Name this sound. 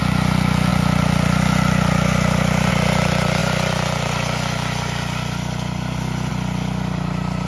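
cultivator engine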